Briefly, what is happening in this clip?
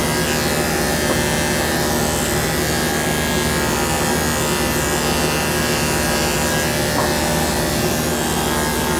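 Corded electric dog-grooming clippers running with a steady motor hum as the blade shaves through a long-haired dog's coat, with a few faint ticks along the way.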